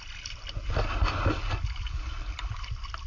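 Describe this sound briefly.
Feet wading through shin-deep muddy water, sloshing and splashing unevenly, over a steady low rumble. A few sharp thumps stand out.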